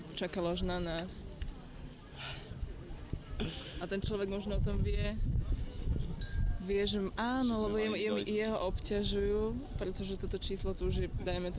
placetellers walk :: kamenne namestie
abstract:
i heard you like tesco... why? :: it's not that i love it, but in this city it is the place to which i have the closest relation... maybe i should be ashamed of that... i love to come to this place during walks at night... cause there are quite strange things happening... :: which strange things? :: you can meet very interesting people here... :: which is your most exciting experience at tesco? :: you don't wanna know... :: he stole! :: i didn' t steal anything, but in fact it was much more interesting... i didn't do anything bad... :: not any illegal activity? how boring... :: look, somebody wrote down a phone number here :: on kamenne square? in front of tesco? this must be of some service related to the prior department store... :: rather yes :: so, should we call there? :: okay, let's call... :: maybe it was dictated by somebody or it' s even a message left for someone... :: 290 658 :: you think thats a five?